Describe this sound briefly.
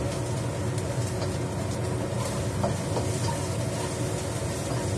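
Steady hum of a kitchen range hood fan over a gas burner turned up high, with a few light clicks of a spatula against the pan as garlic is stir-fried in oil.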